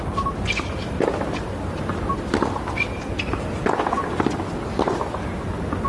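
A tennis rally on a hard court: rackets strike the ball about six times, roughly one hit every second and a half, with short squeaks of tennis shoes between the hits.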